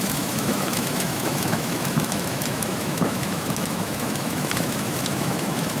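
Bonfire of dry branches burning, crackling with scattered sharp pops over a faint steady hiss.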